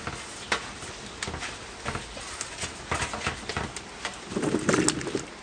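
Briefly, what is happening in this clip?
Clatter of handling a metal baking tray of cut raw potatoes.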